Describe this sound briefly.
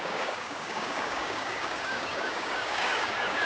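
A flock of birds calling, many short overlapping chirps over a steady rushing wash of wind or surf, fading in from silence and slowly swelling.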